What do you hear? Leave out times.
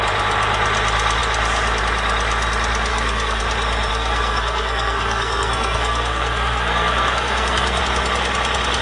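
Small crawler bulldozer's diesel engine running steadily under load as the blade pushes wet soil.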